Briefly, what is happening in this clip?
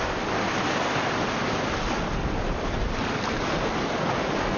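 Loud, steady rush of wind buffeting the microphone over the wash of sea water around a sportfishing boat at sea, with uneven low rumbles.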